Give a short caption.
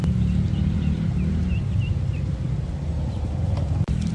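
Outdoor ambience: a steady low rumble with faint bird chirps coming in short runs.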